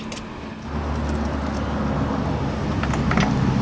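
A motor vehicle engine running steadily, coming in about a second in, with a sharp click just before it.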